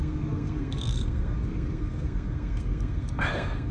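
Steady low outdoor rumble with a faint hum in the first second, a brief soft hiss about a second in and a short rustle about three and a half seconds in. The knot being pulled tight on the line makes no clear sound of its own.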